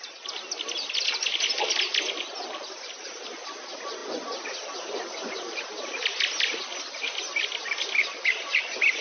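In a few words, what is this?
birds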